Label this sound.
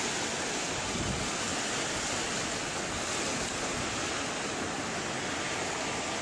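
tsunami water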